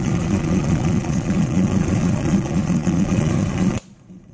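Portable fire pump engine idling steadily with a pulsing hum, before the attack begins. About four seconds in the sound drops away suddenly to a much quieter level.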